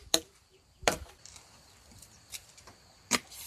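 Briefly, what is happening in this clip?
A hand tool striking wood.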